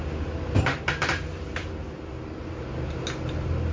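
Metal spoon clinking and scraping against a ceramic bowl while scooping out chopped onion: a few sharp clinks about a second in and one more near the end, over a steady low hum.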